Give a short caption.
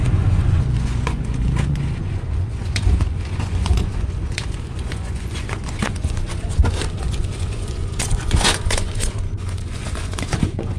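Plastic courier mailer and bubble wrap crinkling and tearing as a parcel is cut open with scissors and pulled apart by hand, with scattered sharp crackles throughout.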